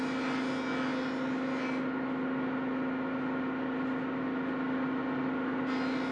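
Steady machine hum: one low, even drone with overtones above it, unchanging throughout.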